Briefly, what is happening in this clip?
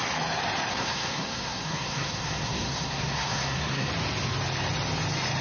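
Carbide (acetylene) gas welding torch burning with a steady hiss as it heats and welds a broken motorcycle exhaust pipe, with a low steady drone underneath.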